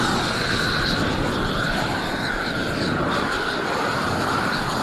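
A propane roofing torch burning steadily at full flame, heating the underside of a roll of modified bitumen membrane to melt it down onto the old roof and the metal edge.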